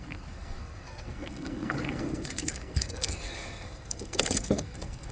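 Clicks and light jangling rattles of fishing tackle being handled on a kayak, thickest and loudest about four seconds in, over a steady low rumble.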